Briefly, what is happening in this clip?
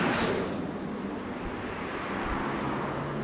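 Road traffic on a multi-lane city road.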